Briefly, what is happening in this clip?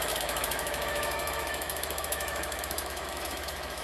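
Class 67 diesel locomotive's EMD two-stroke V12 engine pulling a train away, a steady rapid throbbing beat with a deep hum that slowly fades as it recedes.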